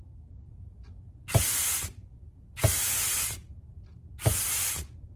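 Short blasts of compressed air, at about 40 psi, from an air nozzle into the direct-clutch feed of a Ford C4 transmission's front pump: four hissing bursts of about half a second each, each starting sharply. The air strokes the direct clutch piston so the clutch pack clearance can be read on a dial indicator.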